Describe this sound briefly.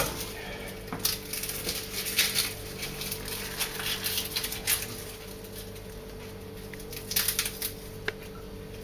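Scattered light taps and clicks of hands and a knife working at a kitchen cutting board, some in small clusters, over a steady low electrical hum.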